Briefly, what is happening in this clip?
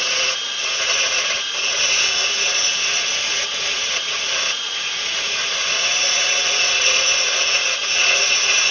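A gouge cuts the outside of a large, kiln-dried pecan bowl spinning on a wood lathe, making a steady, loud hissing scrape.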